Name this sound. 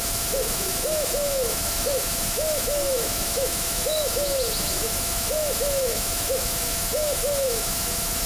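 pigeon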